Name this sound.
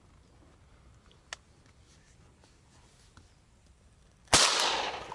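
shotgun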